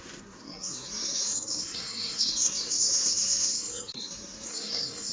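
A small songbird singing quick, high-pitched trilled phrases, the notes repeated rapidly in runs, over a steady low background rumble.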